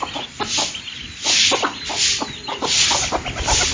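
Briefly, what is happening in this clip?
A hen clucking while she and a brood of ducklings peck crumbled feed off a paper sheet: many quick, sharp taps and scratchy rustles of bills striking the paper.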